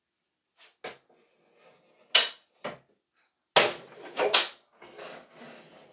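Knocks and clunks of a heavy PC case with tinted glass panels bumping against its wall-mount bracket as it is lined up and hooked on. The knocks are sharp and irregular, the loudest about two and a half and three and a half seconds in, with some shuffling and scraping after.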